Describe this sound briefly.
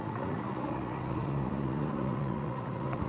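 Sur-Ron X electric dirt bike's motor and drivetrain whining as it rides. The whine holds a fairly steady pitch for a while.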